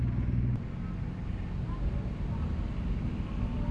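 An engine idling steadily, a deep low hum whose tone shifts slightly about a second in, with faint voices in the background.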